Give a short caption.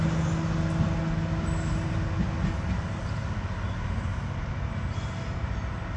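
A Matisa track-maintenance work train's diesel engine and its wheels on the rails as it pulls away.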